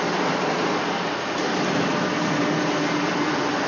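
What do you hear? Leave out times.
Ironworker machine's motor running steadily, a constant low hum over mechanical noise.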